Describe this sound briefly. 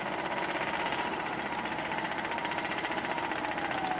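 A river passenger ferry's engine running steadily, heard from on board a moving vessel.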